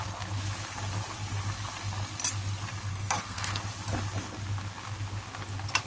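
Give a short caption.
Bihon and pancit canton noodles with cabbage sizzling faintly in a frying pan while being stirred, a steady soft hiss.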